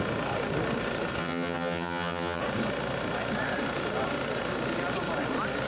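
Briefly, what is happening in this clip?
A crowd of many people talking at once, over the steady sound of a vehicle engine idling.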